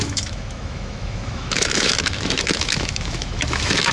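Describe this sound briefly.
Hands rummaging through a plastic garbage bag full of trash: plastic crinkling and rustling with irregular sharp clicks and clinks as packaging and cans are shifted about.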